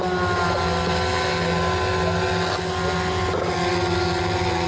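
Radio-control model airplane engine buzzing steadily at a near-constant pitch as the plane flies past.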